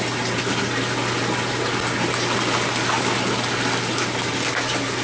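Steady rush of water circulating through saltwater aquarium systems, with a low steady pump hum beneath it. A few faint crinkles of plastic fish bags being handled.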